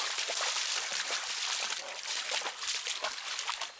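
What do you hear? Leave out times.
Water splashing and trickling in a shallow creek as a dog swims across it, a steady hiss of water dotted with small splashes.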